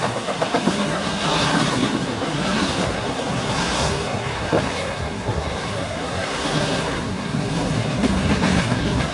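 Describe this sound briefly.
Double-stack intermodal freight train passing close by. Its steel wheels roll and clatter over the rail in a repeating rhythm as each car goes past, under a steady rumble.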